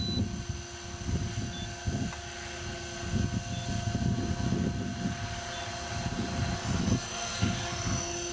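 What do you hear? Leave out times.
Align T-Rex 500 electric RC helicopter flying: the whine of its electric motor and drive gears with the swish of the rotor blades.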